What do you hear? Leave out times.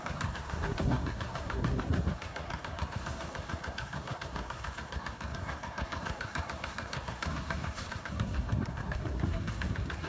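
Single-cylinder diesel engine of a two-wheel walking tractor running steadily under load as it pulls a plough through dry soil, with a rapid firing beat.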